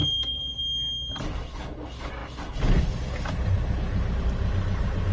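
Yanmar marine diesel being started on its starter battery: a steady high beep from the panel alarm for about a second at key-on, then the starter cranks and the engine catches about three seconds in and settles into a steady idle. It is a weaker start than hoped on a freshly cleaned but sulfated starter battery.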